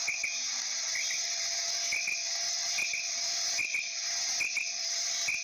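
Quail calling: short, clear whistled notes repeated about once a second over a steady, high, insect-like hiss.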